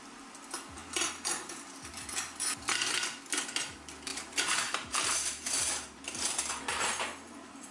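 Stainless-steel cutlery clattering and clinking as spoons and knives are laid, a few at a time, into glass baking dishes of vinegar and baking-soda solution to soak. The metal knocks on the glass and on the other pieces in quick runs of clinks.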